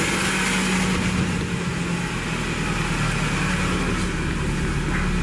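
Toyota 1ZR 1.6-litre four-cylinder petrol engine running steadily with an even hum; the running is stable. The sound grows duller about a second in.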